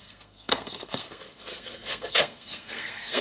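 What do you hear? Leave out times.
Cardboard packaging being handled and torn, irregular rustling and scraping with several sharper crackles.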